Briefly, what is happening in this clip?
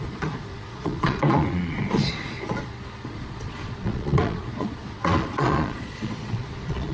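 Screwdriver prying a thin wooden support fillet off a snooker table cushion block: irregular sharp wooden knocks and clicks with creaking between them.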